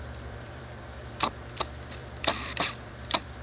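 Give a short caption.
Sharp, irregular clicks and cracks with a few short crunching bursts among them: a narrow-bridged musk turtle biting and crushing a crab's shell underwater.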